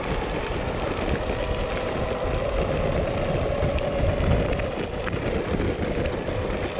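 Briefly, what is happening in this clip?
BajaBoard S2 Atrax electric off-road skateboard riding over a dirt and gravel fire trail: a steady rumble of its 8-inch all-terrain tyres on the rough ground, with a faint steady whine from its electric motors under it.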